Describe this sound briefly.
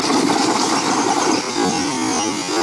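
Radio-controlled car driving across dirt: a steady hum and wavering noise from its motor and tyres on the dry ground.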